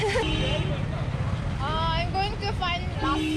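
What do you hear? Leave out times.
A vehicle horn on a busy street.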